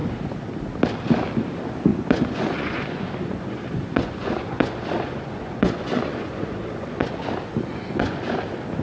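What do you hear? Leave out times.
Fireworks going off.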